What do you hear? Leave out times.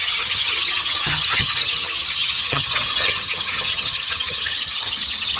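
A long metal ladle stirring and scooping the cooking liquid in an aluminium pot of boiled lobsters. Liquid pours off the ladle and the ladle knocks and clinks against the pot in scattered short strokes, over a steady hiss.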